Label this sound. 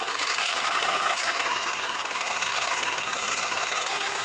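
diesel locomotive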